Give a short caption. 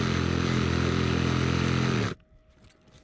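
Cordless DeWalt reciprocating saw cutting into the roof at the vent opening: a couple of short bursts.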